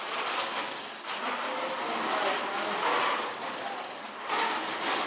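FIRST Robotics Competition robot driving along, its electric drive motors, gearboxes and wheels making a steady rushing noise that swells and eases.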